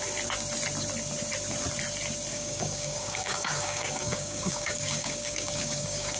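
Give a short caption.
Cat eating chunks of wet food in jelly from a plate: faint, irregular chewing and mouth clicks.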